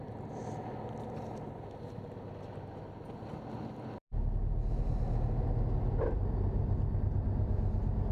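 Boat engine running steadily, with wind and water noise. About four seconds in, the sound cuts out for a moment, then comes back louder and lower.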